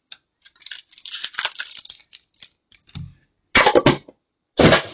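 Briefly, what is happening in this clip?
Plastic and foil packaging crinkling and tearing as a Pokémon TCG mini tin is unwrapped and a booster pack taken out.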